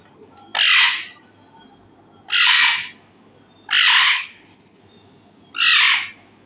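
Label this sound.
parakeet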